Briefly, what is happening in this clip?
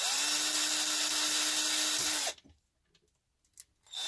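Cordless drill-driver driving small screws while the rear axle of a WPL B-36 RC truck is put back together. The motor runs in five bursts, each spinning up in pitch.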